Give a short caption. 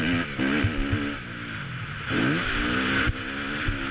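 Motocross bike engine revving up and dropping back again and again as the rider accelerates, shifts and backs off around the track, heard from on board the bike. A steady rush of noise runs under it.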